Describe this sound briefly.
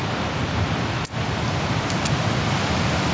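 Steady rush of ocean surf on a beach, with a few faint ticks and pops from a small kindling campfire that is just catching.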